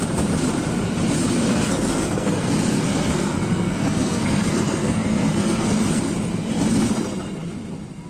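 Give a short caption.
Gajayana express passenger train passing at speed. The diesel locomotive's horn gives a long blast.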